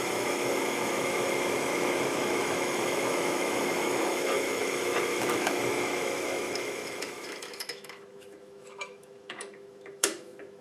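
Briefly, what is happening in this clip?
Drill press running with a twist drill boring a 5/16-inch hole through a metal plate. The motor hums quietly.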